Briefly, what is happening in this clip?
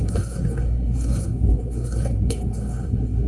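Small clicks and taps of hands handling a plastic oil bottle around the open mechanism of a Kenmore sewing machine, oiling its moving parts.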